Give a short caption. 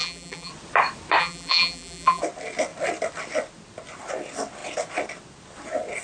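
A spoon clinking and scraping against a ceramic bowl.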